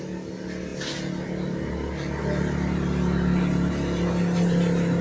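A steady low machine hum, like a motor running, that swells in level about one and a half to two and a half seconds in and then holds steady.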